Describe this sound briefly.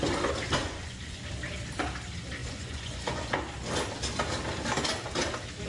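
Fish frying in oil in a frying pan on the stove, a steady sizzle, with several sharp clinks of a utensil against the pan.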